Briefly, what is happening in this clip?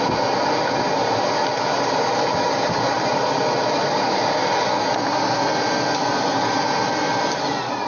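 Old cylinder vacuum cleaner running steadily, sucking dust and fluff out of a small electric motor through its hose nozzle.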